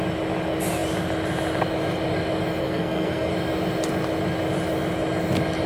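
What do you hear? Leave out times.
Distant approaching freight train's diesel locomotives, a BC Rail GE C40-8M and a CN GE C44-9WL, running as a steady drone with a pulsing low rumble.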